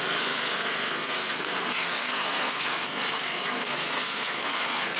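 Vacuum cleaner running steadily with a low hum, its hose nozzle sucking dust and old fuel and carbon particles off the pistons in an engine block's cylinder bores. A few brief crackles stand out over the steady noise.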